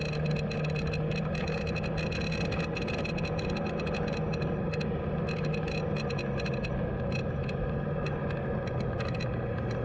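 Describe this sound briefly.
A vehicle's engine running steadily while driving in traffic, its pitch drifting up and down a little with speed, over a constant rush of road noise.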